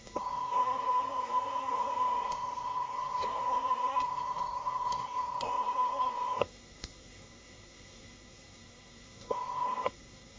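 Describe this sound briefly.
Domico Convoy FM CB radio's speaker playing a steady 1 kHz test tone, at times mixed with receiver hiss. The sound switches on and cuts off abruptly several times as the squelch opens and closes while its threshold is being set. A few faint clicks come first.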